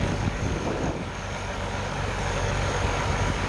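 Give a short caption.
The International 466 diesel engine of a 1976 International 4366 four-wheel-drive tractor runs steadily at idle.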